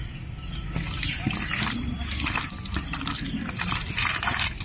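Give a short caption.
Raw chicken pieces being mixed by hand in a wet marinade of curd, spices and mustard oil.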